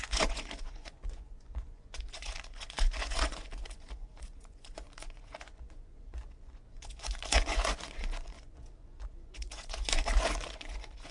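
Foil wrappers of Panini Select football card packs crinkling and tearing open in several bursts, with small clicks and slaps of cards being flipped and stacked in between.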